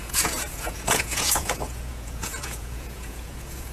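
A two-and-a-quarter-inch hand-held circle punch cutting through a scrap of cardstock: one sharp clack about a second in, then a lighter click shortly after, with a few faint handling clicks before.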